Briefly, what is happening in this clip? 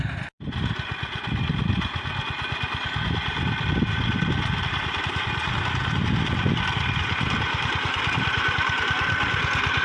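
Two-wheel walking tractor's single-cylinder diesel engine running steadily under load as it ploughs a flooded rice paddy, with a fast, even chugging.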